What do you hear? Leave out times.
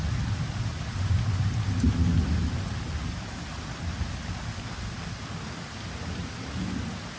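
Steady gentle rain with rolling thunder.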